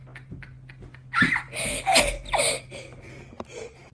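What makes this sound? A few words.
laughter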